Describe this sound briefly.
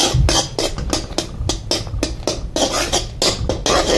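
Metal spoon scraping and clicking against a kadhai in quick, irregular strokes, stirring milk and milk powder as they cook down into instant khoa.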